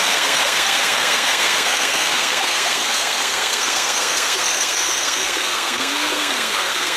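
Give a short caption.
Shallow mountain stream running over rocks.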